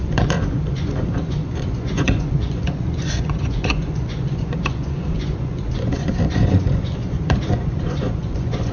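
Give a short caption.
Screwdriver turning out small screws from a wooden cuckoo clock case: sparse, irregular small clicks and scrapes of metal on screw heads and wood as the parts are handled.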